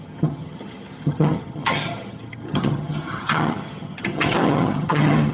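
Steel drawers of a Harbor Freight rolling toolbox cart being slid in and out on their slides, knocking at their stops about six times. The drawers still roll after the cart tipped forward and landed on them.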